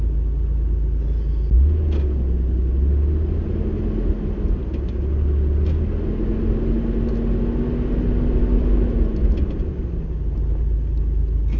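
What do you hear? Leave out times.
Off-road vehicle driving on a rough dirt track, with a steady low rumble. Its engine pitch rises and falls several times as it speeds up and slows, and scattered clicks and rattles come through.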